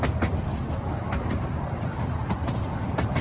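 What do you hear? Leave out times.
A 12-inch gauge miniature railway train running along its track, heard from aboard an open carriage: a steady rumble of wheels on rail with frequent irregular clicks and clacks.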